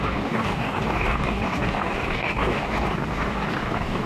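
Pork curry simmering in a pot: a steady bubbling with many small pops.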